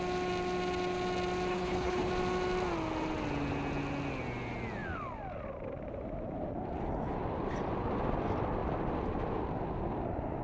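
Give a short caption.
Brushless electric motor and pusher propeller of an Easy Star RC plane, picked up by the onboard camera's microphone.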